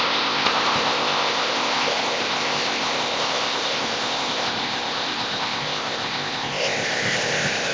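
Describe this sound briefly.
Small waterfall spilling in thin streams down a rock face: a steady rush and splash of falling water.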